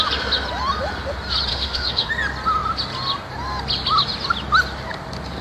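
Many overlapping high chirps and short squeaky calls that bend up and down in pitch, from several small animals calling at once.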